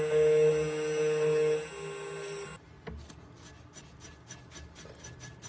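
A steady humming whine cuts off sharply about three seconds in. It is followed by a brush sweeping metal chips off a key cutting machine's vise in quick repeated strokes, about three a second.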